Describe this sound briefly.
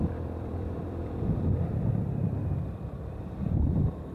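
Motorcycle engine running steadily while riding along a road.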